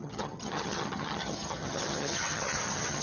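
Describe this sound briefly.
John Deere excavator running steadily while it lifts scrap metal out of a pickup truck bed, with irregular clanks, scrapes and crashes of sheet metal throughout.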